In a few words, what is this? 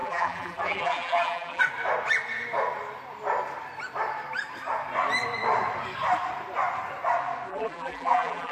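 dog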